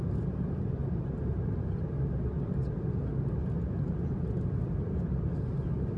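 Steady low drone inside the cabin of an Airbus A330-900neo in flight: noise from its Rolls-Royce Trent 7000 engines and the airflow over the fuselage, even and unbroken, with most of its weight in the low rumble.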